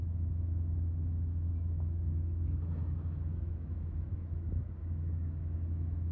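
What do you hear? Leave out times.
Steady low diesel engine drone from the tugboat towing the sediment barge and the excavator dredging the riverbed, holding an even pitch throughout.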